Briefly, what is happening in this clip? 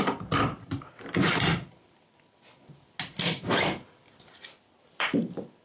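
Tools and parts being handled on a wooden workbench: a series of irregular thunks and knocks in about six separate groups.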